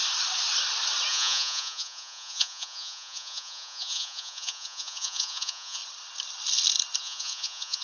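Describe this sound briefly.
Raindrops tapping irregularly on a clear plastic bird-feeder roof, as scattered sharp ticks over a faint hiss, with a few faint high bird chirps.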